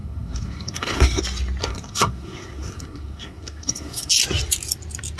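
Clear plastic zipper pouch of a budget binder rustling and crinkling as money is put into it, with a couple of soft clicks and louder crinkling near the end.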